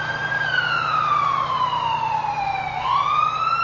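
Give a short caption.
Fire truck siren wailing over a low engine rumble.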